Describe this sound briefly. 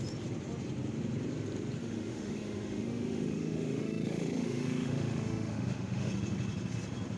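Street traffic: motor vehicles running and passing, a steady low rumble that swells now and then.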